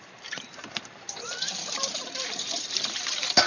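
Water poured from a vessel into a steel basin, splashing steadily from about a second in, with one sharp knock near the end.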